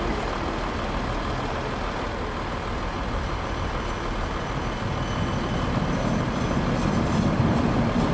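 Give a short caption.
Trams running through a busy street stop with steady traffic noise.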